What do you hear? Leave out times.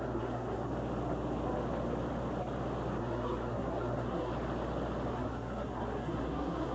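A fishing boat's engine running steadily: a low, even drone with a faint steady hum above it.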